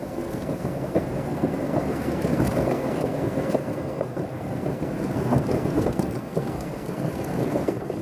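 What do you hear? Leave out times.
Rumbling wind buffeting the microphone while riding along a wooden boardwalk, mixed with wheels rolling over the planks, with a few faint ticks.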